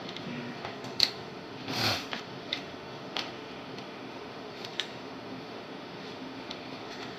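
Insulated wires being pushed and pulled through a small plastic meter enclosure: scattered clicks and rustles, the sharpest about a second in, and a short scraping rustle about two seconds in.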